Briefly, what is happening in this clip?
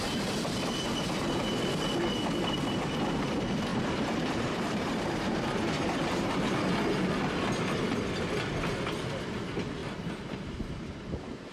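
Steam locomotive pulling a short freight train past at close range, its running gear and the cars' wheels on the rails growing louder as it nears.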